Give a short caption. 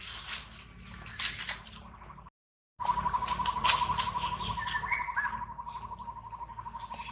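Dry fallen leaves crackling and rustling under moving macaques.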